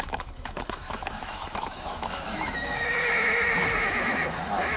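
Horse's hooves clattering at a gallop on pavement, then the horse neighing for about two seconds, louder than the hoofbeats.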